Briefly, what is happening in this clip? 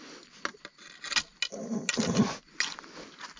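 Dry eucalyptus leaf litter crackling and rustling underfoot as someone steps through it, with irregular sharp clicks and scrapes.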